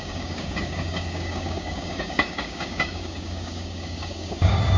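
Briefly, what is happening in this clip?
KORAIL diesel locomotive no. 7409 hauling a passenger train, its engine running with a loud low rumble that grows louder as it draws near.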